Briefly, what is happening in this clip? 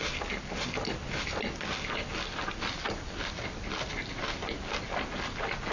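Close-miked chewing of a mouthful of lettuce wrap with pork bulgogi: many quick crisp crunches of the lettuce leaves and wet mouth sounds.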